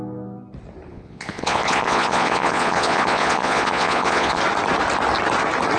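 The last chord of a grand piano fades away; after a short pause an audience breaks into applause, with many individual sharp claps.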